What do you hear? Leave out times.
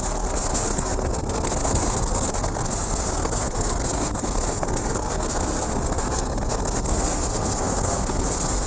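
Wind rushing over the microphone of a motorcycle riding at highway speed, a steady loud rush, with the motorcycle's engine running underneath.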